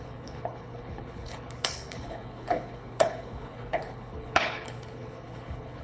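Silicone stretch lid being pulled taut over a glass bowl: a scattering of short clicks and taps as the silicone and fingers knock against the glass, about seven in all.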